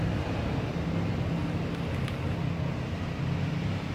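A motor running steadily with a low hum, and a faint click a little after two seconds in.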